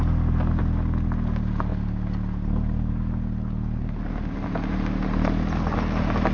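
A motor running with a steady low hum that dips a little in level and comes back, with a few light clicks.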